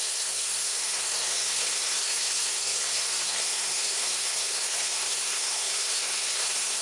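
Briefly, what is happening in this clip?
A 40-amp plasma cutter's arc and air jet hissing steadily as the torch cuts through 5 mm steel flat bar.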